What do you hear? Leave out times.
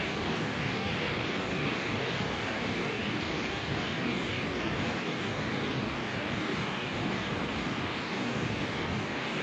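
Floodwater rushing through the opened spillway gates of the Khandong dam, a loud, steady rush of churning water.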